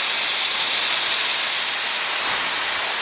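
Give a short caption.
Clover Valley Lumber Co. No. 4 steam locomotive blowing steam from its open cylinder drain cocks in a loud, continuous hiss.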